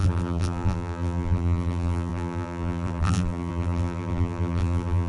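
BMW 320i Cabrio's 2.0-litre petrol engine idling steadily, heard from inside the cabin as a low rumble. A few light clicks come near the start and a louder sharp knock about three seconds in.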